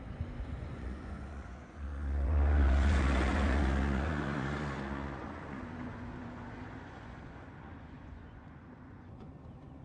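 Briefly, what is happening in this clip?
Outdoor ambience with a vehicle passing close by.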